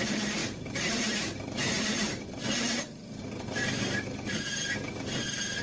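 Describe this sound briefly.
A hole saw in a pillar drill cutting through steel box section under sprayed coolant.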